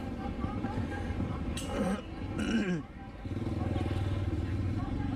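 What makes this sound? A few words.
motorcycle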